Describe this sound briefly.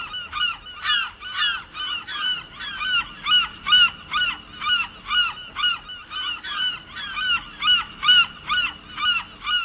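Gulls calling.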